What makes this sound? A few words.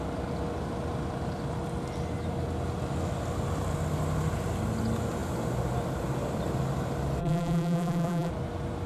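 machine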